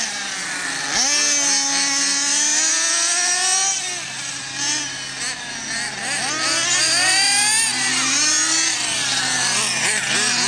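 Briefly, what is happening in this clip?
Nitro radio-controlled cars' small glow-fuel engines revving up and down as they drive, several whines rising and falling over one another.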